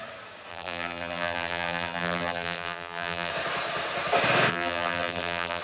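Motorcycle engine coming closer and pulling up, growing louder until it is loudest near the end, then easing off as it stops. A brief high chirp sounds about two and a half seconds in.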